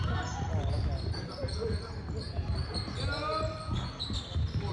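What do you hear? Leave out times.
Live basketball play in a large gym: a ball bouncing on the hardwood floor among players' footfalls, with voices and a laugh from players and onlookers.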